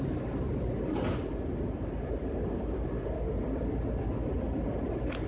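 Steady rumble of a Washington Metro subway car running on the rails, heard from inside the car. Two brief sharper noises break through, about a second in and near the end.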